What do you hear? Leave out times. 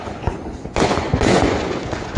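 Aerial fireworks bursting.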